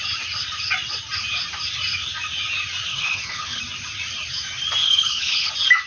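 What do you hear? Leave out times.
Many caged young quail chirping and cheeping together in a dense, continuous chorus of high calls, with a steady high-pitched whine behind them.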